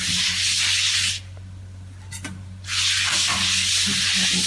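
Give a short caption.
A hand rubbing across a silicone pastry mat, spreading flour.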